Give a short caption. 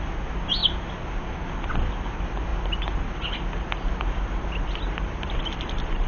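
Small garden songbirds calling, with short high chirps and cheeps scattered throughout, over a steady low rumble.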